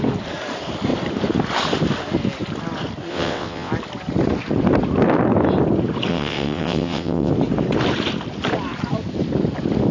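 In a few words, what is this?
wind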